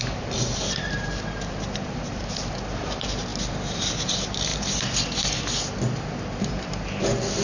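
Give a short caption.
A sheet of paper being handled and folded by hand: intermittent crinkling and rustling in several short bursts, with scattered sharp ticks as the creases are pressed.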